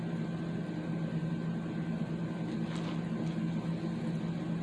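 A steady low mechanical hum, with two faint clicks about three seconds in.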